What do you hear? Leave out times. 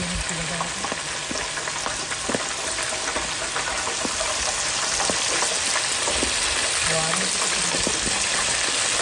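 Squid deep-frying in hot oil in the basket of a stainless electric deep fryer: a steady bubbling sizzle full of small crackles, growing a little louder over the span.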